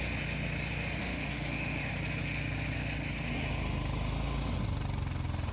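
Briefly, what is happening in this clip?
Neva MB-2 walk-behind tractor with a snowblower attachment running steadily while it throws snow; its single-cylinder petrol engine drones under load.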